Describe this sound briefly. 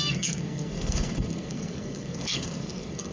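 Budgerigars and lovebirds in an aviary chirping and twittering in short, scattered bursts, with sharp clicks and fluttering among the calls.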